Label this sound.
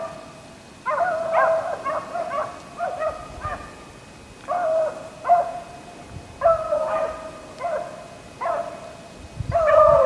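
beagles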